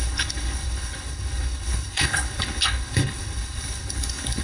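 Small metal clicks and clinks of a stainless steel ear wire being fitted and lined up in the back of a metal pinback button, with a few sharp ticks, the loudest about two and three seconds in.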